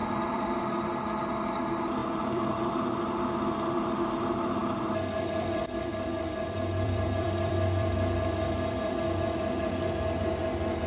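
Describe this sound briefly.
Hafco TM-1740G centre lathe running under power as a carbide tool rough-turns a long high-tensile steel bar under coolant: a steady machine hum of several held tones with cutting noise over it.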